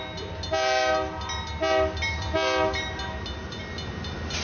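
Diesel locomotive air horn sounding three blasts, one long and then two shorter, over the low rumble of the locomotives' diesel engines. A short hiss comes near the end.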